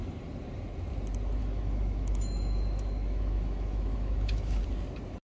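A vehicle driving slowly along a sandy track, heard from inside the cab: a steady low rumble with a few knocks. It cuts off suddenly near the end.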